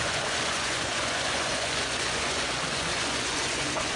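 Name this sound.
water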